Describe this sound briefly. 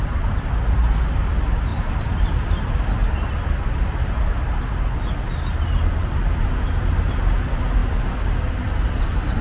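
City park ambience: a steady hum of distant traffic with a low rumble, and scattered bird chirps.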